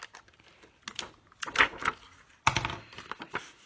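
Clicks and clatter of a metal Crop-A-Dile eyelet punch and setter being squeezed and handled against a paper card while setting an eyelet. The clicks come irregularly, with a sharper knock about two-thirds of the way through.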